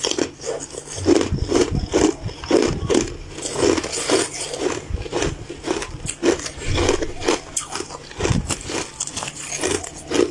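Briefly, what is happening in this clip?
Close-miked crunching and chewing of hard, brittle sweet crystals: many quick crunchy bites in an irregular run, with chewing between them.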